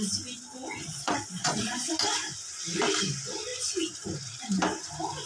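Chopped tomatoes sizzling in hot oil in a frying pan as a spatula stirs and scrapes them. Several sharp clacks come from the spatula striking the pan.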